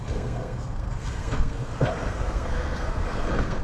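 Mountain bike riding fast down a dirt and rock singletrack: a steady low rumble of wind on the camera microphone and tyres rolling over dirt, with sharp knocks and rattles as the bike hits rocks and bumps.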